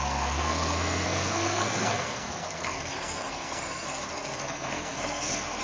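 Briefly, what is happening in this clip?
Side-loading garbage truck at work.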